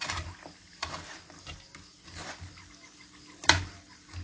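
Metal spatula stirring and scraping sugar-coated sweet potato chunks around a steel wok, a short scrape every second or so, with one sharp metal-on-metal clank near the end.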